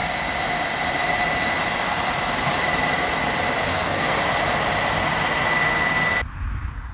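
Steam locomotive standing at a platform, letting off a steady hiss of steam with a thin high whine in it; the sound cuts off suddenly near the end.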